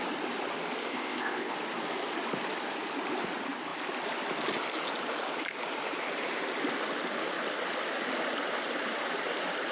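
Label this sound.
stream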